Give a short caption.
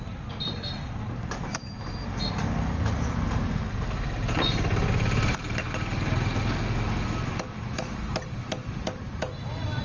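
Cleaver chopping through rooster carcass on a wooden stump block: sharp, irregular chops.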